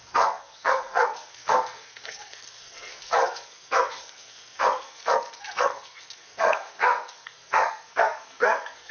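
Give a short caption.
A Welsh Terrier barking over and over in short, sharp barks, playing at the spray of a garden hose.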